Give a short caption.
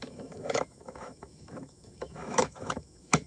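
Irregular knocks, clatters and rattles from handling on board a plastic kayak, the camera sitting on the hull.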